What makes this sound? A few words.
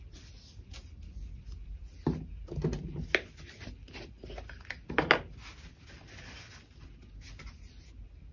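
paper tissue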